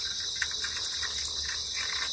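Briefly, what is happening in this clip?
Steady high-pitched chorus of crickets and other insects.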